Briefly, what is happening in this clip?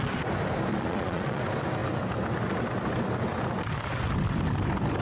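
Battle sounds: dense, continuous machine-gun and rifle fire with booms of shells, over the low running of a tank engine.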